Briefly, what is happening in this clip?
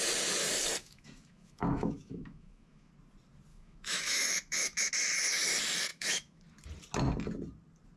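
A spray can's thin straw hissing in two bursts into the passages of a stripped Tillotson diaphragm carburetor.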